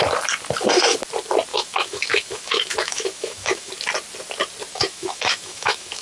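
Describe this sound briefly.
A person chewing a mouthful of kimchi-braised pork belly and rice.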